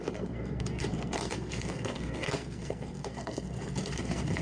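Clear plastic shrink-wrap being torn and peeled off a cardboard trading-card box, crinkling in short irregular crackles. The sharpest rips come about a second and a half and two and a half seconds in.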